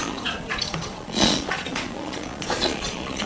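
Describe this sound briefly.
Light, irregular clicks and taps of food and dishes being handled, with faint wet sounds.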